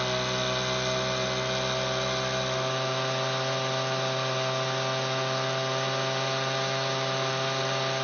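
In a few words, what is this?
leaf blower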